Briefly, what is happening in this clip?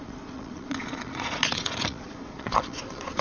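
Oxyhydrogen (HHO) heater setup running: a steady low hum under scattered small pops and clicks.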